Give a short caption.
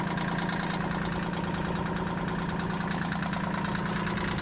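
New Holland TC21 compact tractor's three-cylinder diesel engine idling steadily.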